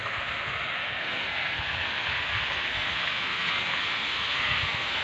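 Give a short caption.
A steady rushing hiss with no distinct events, slowly getting a little louder.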